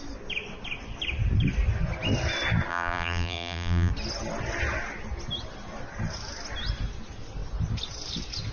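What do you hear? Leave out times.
Woodland birds chirping over a quiet outdoor background, with scattered sharp clicks and knocks.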